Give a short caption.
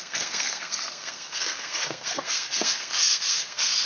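Paper towel crumpled and rustled in the hand while wiping ink off a fountain pen's nib section.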